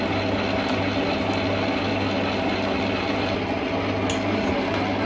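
Kenwood stand mixer's motor running steadily, its beater turning through thick sweet potato cake batter in the steel bowl.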